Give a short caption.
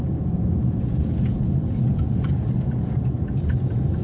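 Steady engine and road rumble heard inside a car's cabin while driving.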